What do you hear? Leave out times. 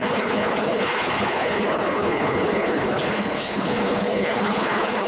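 High-speed aluminium pipe roll-forming machine running in production: a loud, steady mechanical din with faint steady whining tones through it.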